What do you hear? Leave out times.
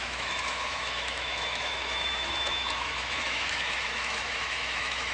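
Model railroad freight cars rolling past on the track: a steady rattling clatter of small wheels on rail, with faint ticking.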